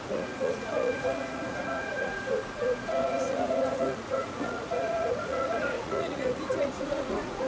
Český Krumlov, Tschechische Republik - Straßenmusik
Český Krumlov, Tschechische Republik, Straßenmusik